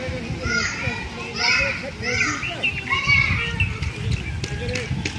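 Children's voices calling and chattering in high-pitched, rising and falling calls, with a few faint clicks near the end.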